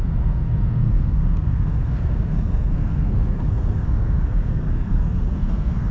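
Steady low rumble inside the carriage of the Whoosh high-speed train cruising at about 348 km/h.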